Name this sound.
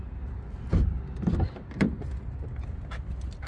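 car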